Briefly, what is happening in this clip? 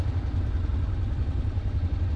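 Steady low rumble of a Honda NC750X motorcycle riding slowly, engine and wind noise on an on-bike camera microphone.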